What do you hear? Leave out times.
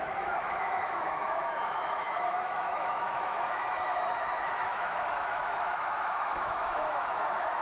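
Arena crowd at a lucha libre match shouting and cheering, many voices overlapping in a loud, steady din.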